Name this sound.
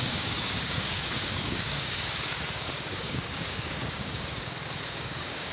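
rain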